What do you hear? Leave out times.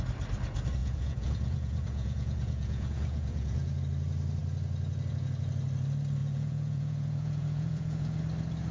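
Big-block 440 V8 in a 1971 Plymouth Scamp, heard from inside the cabin while driving.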